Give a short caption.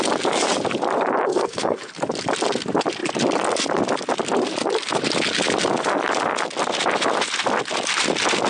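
Wind buffeting the microphone, with a plastic bag rustling and crinkling as hands press an oily chum ball out of it into a mesh chum bag.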